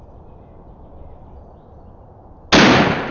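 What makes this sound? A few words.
shotgun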